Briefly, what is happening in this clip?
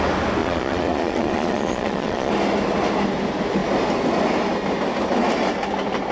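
Union Pacific Big Boy 4014 steam locomotive and its train passing by, with the clatter of wheels over the rails.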